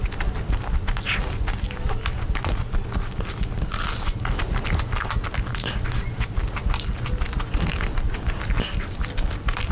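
Close-miked mukbang eating: a person biting and chewing big mouthfuls of food, with many quick wet clicks and smacks.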